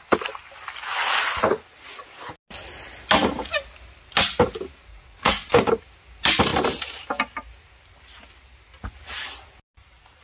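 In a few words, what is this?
wood chopping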